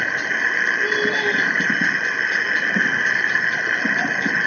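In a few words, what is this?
fireworks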